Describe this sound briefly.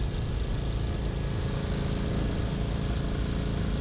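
A 1964 Honda CA77 305 Dream's 305cc four-stroke parallel-twin engine running steadily as the motorcycle cruises along.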